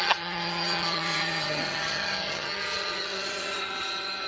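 Radio-controlled model airplane's motor droning in flight at a distance, a steady whine of several tones whose pitch drifts slightly as the plane moves. A sharp click about a third of a second in.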